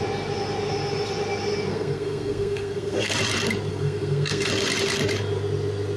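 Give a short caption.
Industrial sewing machine stitching bias binding onto fabric.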